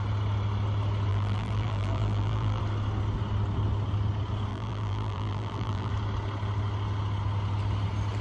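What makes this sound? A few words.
fire engine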